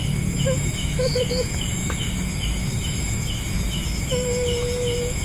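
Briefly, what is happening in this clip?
Night crickets and other insects.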